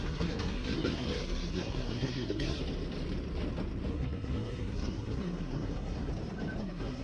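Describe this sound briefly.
Heavy harvest machinery running with a steady rattle.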